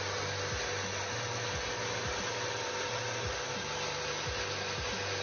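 Electric drill running steadily with a sanding drum in its chuck, sanding a cast resin piece pressed against the spinning drum: a steady motor whine over the hiss of abrasive on resin.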